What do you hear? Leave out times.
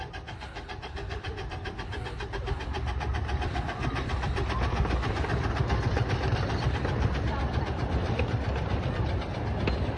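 Miniature-gauge steam train approaching and passing close by.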